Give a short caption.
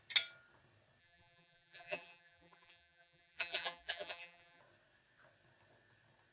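Metal fork clinking and scraping against a pot while it turns rice dumplings in the hot water.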